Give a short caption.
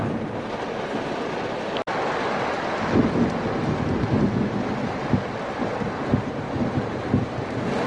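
Heavy thunderstorm rain pelting the roof and windows of a car, heard from inside the car as a dense, steady patter with many sharper hits.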